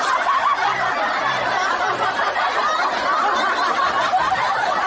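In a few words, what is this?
laughter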